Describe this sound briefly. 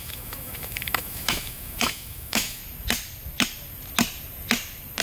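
Cleaver striking lemongrass stalks on a thick wooden chopping block.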